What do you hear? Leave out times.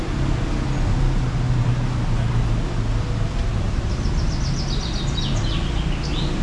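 Steady low rumble of street traffic.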